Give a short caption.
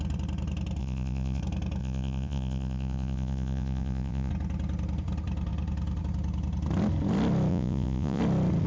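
2016 Harley-Davidson Dyna Wide Glide's High Output 103 V-twin idling steadily and loud through mufflers with the baffles taken out.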